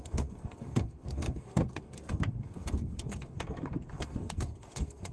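A ray flopping on a boat deck, its wings slapping the deck in a rapid, irregular run of sharp smacks.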